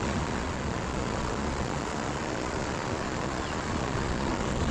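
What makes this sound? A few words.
ocean surf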